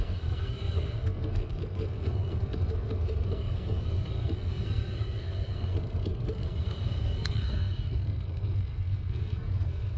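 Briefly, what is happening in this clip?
Steady low rumble of a gravel bike riding on tarmac: air rushing over the camera's microphone with the hum of road tyres on the asphalt.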